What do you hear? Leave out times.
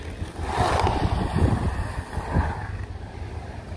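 Skateboard wheels rolling over a concrete bowl: a steady rumble that swells and fades as the board carves, with a few sharp clicks along the way.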